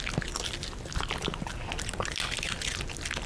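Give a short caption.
Italian greyhounds crunching and chewing popcorn close to the microphone, a dense run of sharp crackling bites.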